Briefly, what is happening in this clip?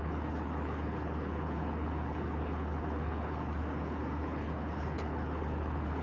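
Airplane cabin noise in flight: a steady drone of engine and rushing air with a strong low hum underneath, unchanging throughout.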